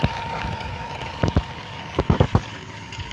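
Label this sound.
catfish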